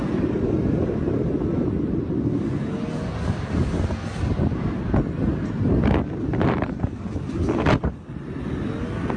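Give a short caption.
A motor vehicle.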